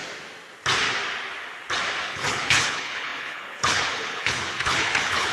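A basketball bouncing on a wooden gym floor: a string of sharp, irregularly spaced thuds, each ringing on in the hall's echo.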